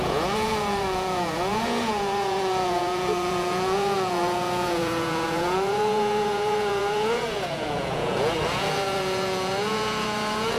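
Two-stroke chainsaw running loudly while cutting into a wooden log for carving. Its engine pitch dips sharply and climbs back several times as the throttle is eased and reopened.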